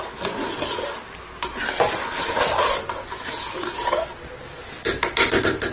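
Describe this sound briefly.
A steel ladle stirring and scraping through steaming grated carrots in an aluminium pot, with irregular metal scrapes and clinks.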